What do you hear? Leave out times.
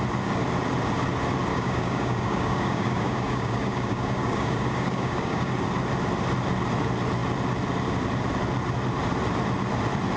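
Ag-Cat agricultural biplane's engine running at a steady, loud, unchanging pitch.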